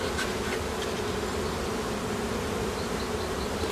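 A mass of Russian hybrid honeybees buzzing in a faint, steady hum as a package colony is shaken into its new hive.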